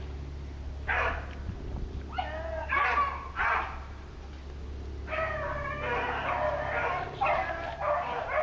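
Beagles baying while running a rabbit: drawn-out, bending cries in repeated bursts, with a short lull a little before the middle.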